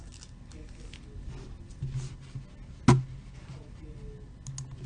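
A trading card in a clear plastic holder being handled, making faint rustles and light clicks. There is one sharp click about three seconds in and a few lighter ticks near the end.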